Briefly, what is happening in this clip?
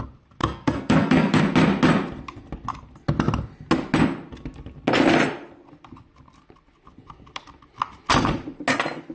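Irregular clusters of knocks, clicks and scrapes from a vacuum cleaner motor being taken apart by hand: a screwdriver working at the carbon-brush holder and the metal motor housing being gripped and turned, with short pauses between the clusters.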